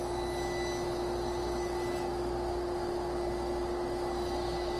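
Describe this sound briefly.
Table saw and dust collector running together: a steady, even machine drone with a constant held tone, no change in speed.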